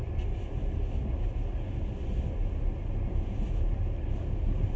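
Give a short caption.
Passenger train running along the line, heard from inside the carriage: a steady low rumble from the wheels and carriage.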